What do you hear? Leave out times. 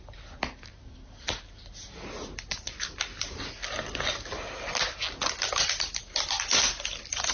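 Wrapping of an LOL Surprise ball being peeled and torn open by hand: rustling, crinkling and tearing in scattered bursts.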